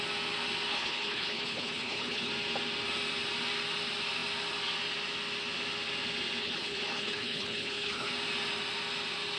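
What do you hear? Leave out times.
Large band saw mill running steadily and ripping a plank of fibrous terap wood, a dense sawing noise over a steady motor hum.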